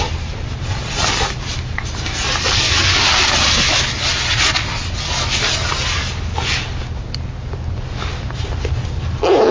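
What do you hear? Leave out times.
Nylon puffer jacket rustling and swishing in irregular bursts as it is pulled on over a fleece and settled on the shoulders.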